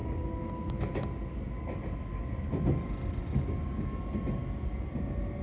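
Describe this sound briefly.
Keisei Morning Liner limited-express train running, heard from inside the passenger car.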